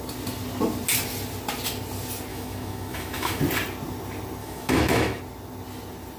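Knocks and bumps of scooping flour out of a plastic bucket, with a few soft clicks and one loud, sharp double knock about five seconds in.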